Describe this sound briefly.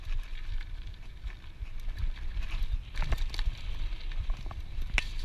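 Scott Genius mountain bike rolling along a dirt singletrack, heard from a body-mounted GoPro: a steady rumble of tyres on the trail with constant small rattles and clicks from the bike.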